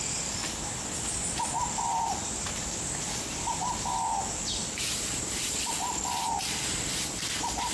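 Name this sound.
bird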